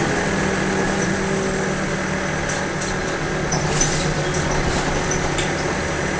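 The Detroit Diesel Series 50 four-cylinder diesel of a 2002 NABI 416 transit bus running at a steady pitch, heard on board, with a handful of light clicks and rattles from about two and a half to five and a half seconds in.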